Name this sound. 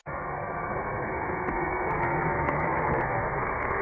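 rocket motor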